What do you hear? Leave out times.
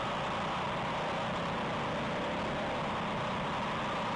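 Onboard sound of a Briggs & Stratton LO206 kart's single-cylinder four-stroke engine running hard at racing speed, loud and continuous with small rises and falls in pitch.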